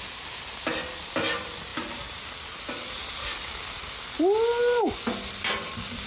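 Hamburger patties and onions sizzling steadily on a flat-top griddle, with metal spatulas clicking and scraping on the steel as the patties are flipped. About four seconds in comes a short pitched cry that rises and then falls, followed by two sharp clicks.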